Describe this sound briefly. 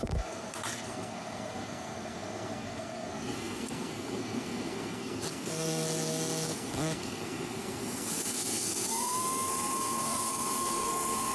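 Stain-removal spotting equipment hissing steadily.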